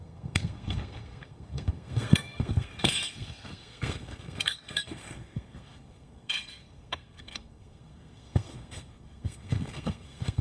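Metal tent pole sections clinking and clanking as they are handled and fitted together. The sharp knocks come in scattered clusters, several of them leaving a short metallic ring.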